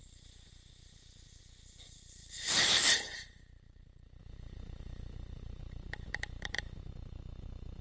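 Onboard sound of a firework rocket in flight: a high hiss, then a loud rushing burst about two and a half seconds in. After that comes a steady low rumble of air on the microphone, with a few quick clicks in the second half.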